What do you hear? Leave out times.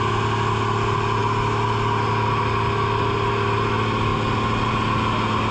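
Boat engine running steadily under way, a constant drone.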